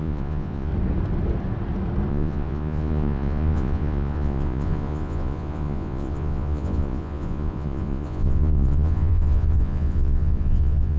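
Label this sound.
wind noise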